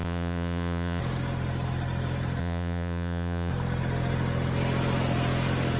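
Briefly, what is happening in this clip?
A faint low rumble.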